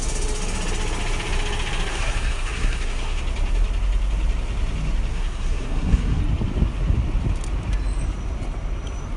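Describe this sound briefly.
Street traffic heard up close from a moving e-bike: steady low engine rumble and road noise as a city bus and a pickup truck pass alongside.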